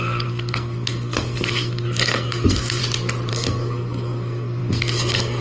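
Foil trading-card pack (2014 Bowman Draft) crinkling faintly as it is handled, with scattered small clicks, over a steady low hum.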